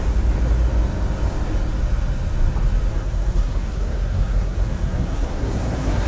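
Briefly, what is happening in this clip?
Soft knocks of tea utensils set down.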